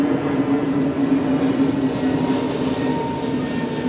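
Fish-pond aerator running: a steady mechanical drone with a low hum over churning water.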